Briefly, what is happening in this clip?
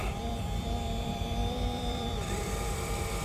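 Electric motors of a Huina 1593 RC excavator whining as the boom, arm and bucket move, several tones starting and stopping with short pitch slides.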